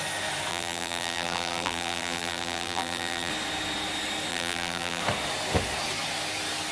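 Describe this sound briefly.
Numatic NV200 cylinder vacuum cleaner running steadily with a constant motor hum as its floor tool is pushed over carpet, with a few light knocks scattered through.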